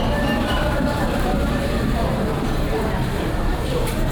Dajia Jenn Lann Temple, Dajia District - Walk in the temple inside
Walk in the temple inside
Dajia District, 順天路156巷29號, 19 January 2017, 10:58